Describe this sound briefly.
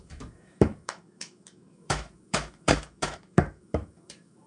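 Metal spoon knocking against a plastic bowl while scooping ice cream.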